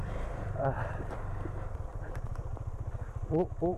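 Motorcycle engine running under throttle on a rough road, a steady rapid firing beat throughout. Near the end a rider's voice starts a shaky, repeated "o-o-o".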